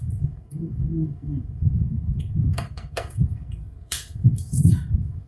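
Crab leg shells cracking and snapping as they are pulled apart by hand, with several sharp cracks between about two and a half and five seconds in, over low chewing and handling sounds.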